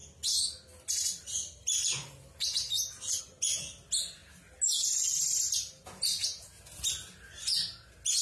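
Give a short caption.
Caged blue-winged leafbird (cucak cungkok) singing a fast run of sharp, high notes.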